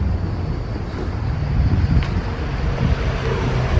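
Steady outdoor road-traffic noise with a low hum underneath, mixed with wind rushing on the microphone.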